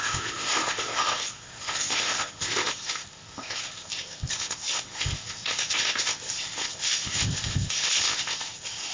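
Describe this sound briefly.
Plastic packaging and bubble wrap crinkling and rustling in irregular bursts while it is cut open with scissors, with occasional sharp snips.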